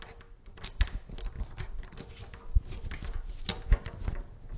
Sound effects > Objects / House appliances
My hand playing with the keys at the door of the house